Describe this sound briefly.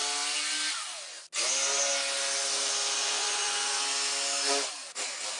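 Corded Ryobi jigsaw cutting through a white tabletop along a taped line.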